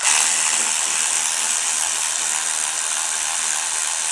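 Cordless electric ratchet running with a steady whir, spinning a loosened 10 mm cylinder head bolt out of a Briggs & Stratton 190cc overhead-valve mower engine.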